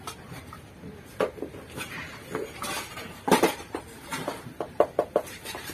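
Stainless steel plates, a steel bowl and a serving spoon clinking and scraping as curry is served and rice is eaten by hand: scattered clinks, the loudest about three and a half seconds in and a quick run of them about five seconds in.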